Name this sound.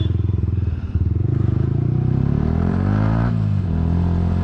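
motorcycle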